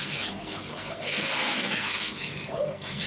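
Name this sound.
cat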